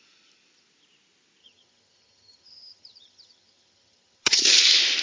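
A rifle shot on a shooting range: one sudden loud crack about four seconds in, trailing off into a long fading echo. Faint bird chirps come before it.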